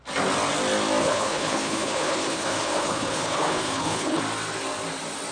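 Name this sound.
machine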